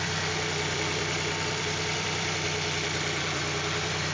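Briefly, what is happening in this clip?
2001 Pontiac Aztek's 3.4-litre 3400 V6 idling steadily, heard close up in the open engine bay.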